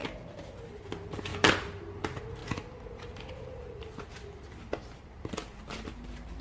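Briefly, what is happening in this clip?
A tarot deck being shuffled by hand: quiet, irregular bursts of card edges slipping and flicking, with a few sharper slaps of the cards.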